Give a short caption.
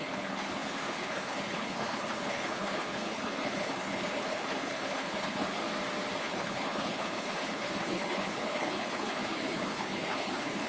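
MAHO four-axis CNC universal milling machine running, a steady machine whir with a faint high whine as its rotary table turns.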